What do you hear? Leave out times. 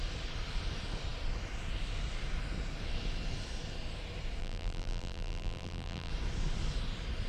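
Distant, steady low rumble of Starship SN15's single Raptor methane-oxygen rocket engine firing high overhead while the vehicle holds its hover.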